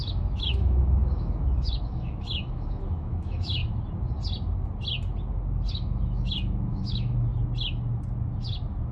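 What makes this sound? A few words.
bird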